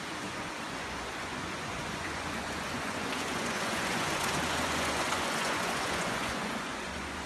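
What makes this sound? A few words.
water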